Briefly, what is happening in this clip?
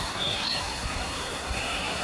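Small songbirds singing.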